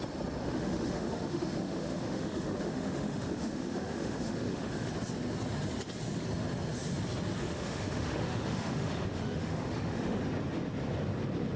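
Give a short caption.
LNER A3 Pacific steam locomotive 60103 Flying Scotsman and its train of coaches passing, a steady heavy rumble of wheels on the rails.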